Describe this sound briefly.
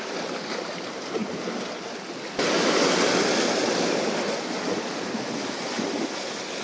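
Sea waves washing and breaking against shoreline rocks, swelling and easing.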